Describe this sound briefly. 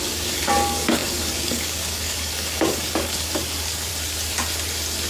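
Prawns sizzling steadily in a hot grill pan.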